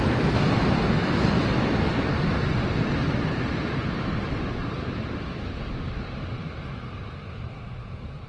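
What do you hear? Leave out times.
Steam locomotive hauling passenger coaches passing by on the track.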